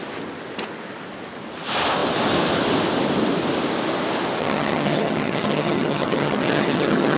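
Sea waves washing onto the beach, with wind on the microphone. The surf turns suddenly louder a little over one and a half seconds in and holds steady after that.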